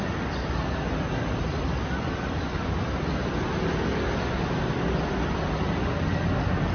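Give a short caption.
Steady city traffic noise: a low, even hum of vehicles on the street below.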